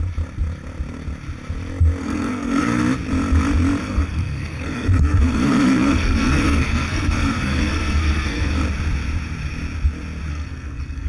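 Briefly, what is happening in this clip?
Motocross bike engine revving hard and easing off again and again as it is ridden, heard from a helmet-mounted camera with wind buffeting the microphone.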